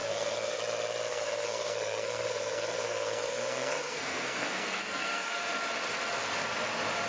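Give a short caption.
John Deere 4020 tractor's six-cylinder engine running hard under load while pulling a weight sled, its note steady with a slight waver.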